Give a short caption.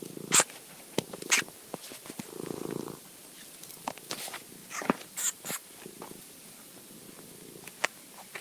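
Domestic cat purring in low stretches that come and go, with many short, sharp high-pitched clicks scattered through.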